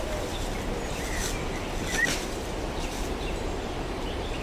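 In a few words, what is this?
forest ambience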